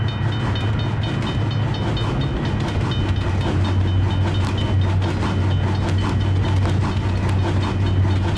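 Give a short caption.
Train running past: a steady low rumble with the clickety-clack of wheels clicking over rail joints, and a high ringing that pulses rapidly over it.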